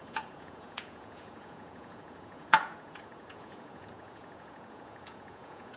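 Hard clicks and clinks as screws and small parts are handled at the engine's oil pump and plastic baffle plate: four separate ones, the loudest about two and a half seconds in, with a few fainter ticks between.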